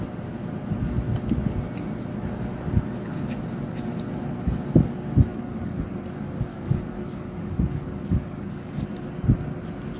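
Paper finger puppet being folded and pressed into shape by hand: scattered soft taps and knocks of the cardstock against the fingers, with a few sharper ones about four and a half seconds in and near the end, over a steady faint hum.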